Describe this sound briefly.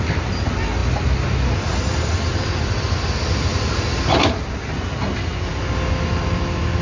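Diesel engines of a long-reach excavator and dump trucks running steadily.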